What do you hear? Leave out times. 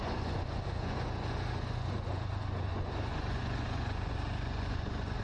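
KTM 690 Duke IV's single-cylinder engine running steadily as the bike is ridden, heard through an Akrapovic slip-on exhaust with the catalytic converter bypassed.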